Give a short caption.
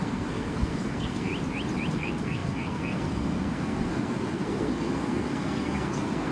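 Outdoor ambience: small birds chirping in short quick runs of high notes, several times, over a steady low rumbling noise.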